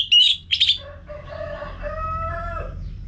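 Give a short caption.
Orange-headed thrush singing.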